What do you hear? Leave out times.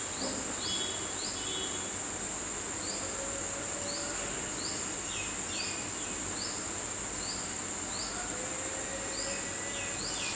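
Outdoor nature ambience: a steady high insect drone like crickets.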